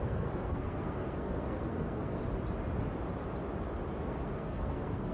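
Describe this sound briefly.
Steady low outdoor rumble of background noise, with no distinct events.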